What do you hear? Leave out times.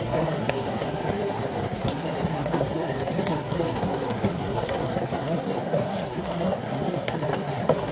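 Rain falling steadily on the roof of a ute, heard from inside the cab as a dense, even, muffled patter.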